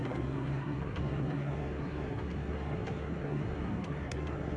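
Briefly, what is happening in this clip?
Tractor engine running steadily as the tractor drives across a field.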